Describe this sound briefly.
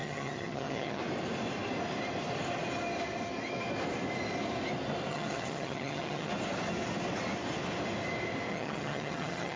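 Double-stack intermodal container cars of a freight train rolling past: steady rumble and rattle of steel wheels on the rails, with a thin high wheel squeal at times.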